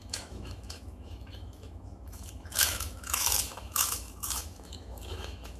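Crisp fried papad being bitten and chewed close to the microphone: a run of loud crunches about three seconds in, with softer chewing before and after.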